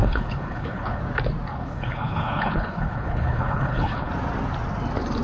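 Footsteps on a paved park path, faint irregular steps about once a second, over a steady low rumble.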